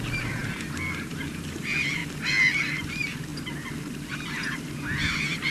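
Waterfowl calling: a series of short, high, nasal calls at uneven intervals, loudest about two and four and a half seconds in.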